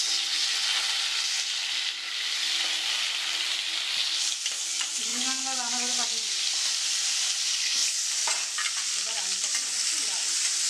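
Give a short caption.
Boiled potato pieces frying in hot mustard oil in a stainless steel kadai: a steady sizzle, with a metal spatula scraping and tapping the pan now and then as the pieces are turned.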